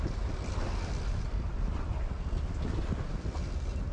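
Wind buffeting the microphone over the wash of the sea churning around a sport-fishing boat's stern.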